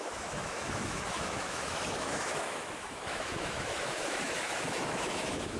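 Small sea waves washing in over the shallows at a sandy shore, swelling twice, with wind buffeting the microphone.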